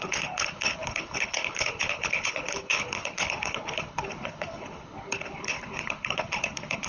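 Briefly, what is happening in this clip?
Wire whisk beating a thick rice-flour and maida batter in a bowl. Soft, irregular wet stirring comes first.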